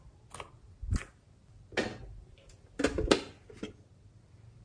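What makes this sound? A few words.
makeup case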